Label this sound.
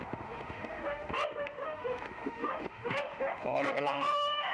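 dog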